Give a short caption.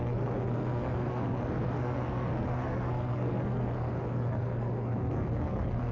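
Onboard camera audio of a Multiplex TwinStar RC plane in flight: wind rushing over the airframe with the steady hum of its electric motors and propellers.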